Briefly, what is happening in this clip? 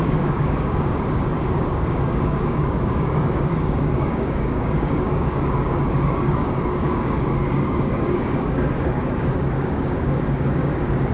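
Steady running noise inside the carriage of an MTR West Rail Line electric train under way, with a constant low hum under it.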